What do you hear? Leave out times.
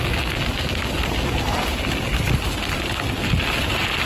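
Bicycle tyres rolling over a gravel path, with irregular small crackles from the stones and a couple of low bumps, over a steady rushing noise from the river beside the path.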